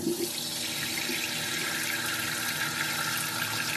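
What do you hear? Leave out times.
Cold tap water running into a stainless steel sink and over a clay pan as it is scrubbed with a sponge.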